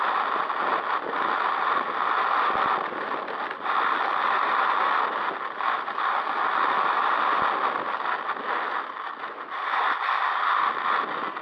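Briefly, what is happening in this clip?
HPI WR8 Flux electric RC rally car driving fast on gravel, heard from a camera on its roof.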